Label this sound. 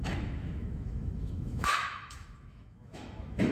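softball bat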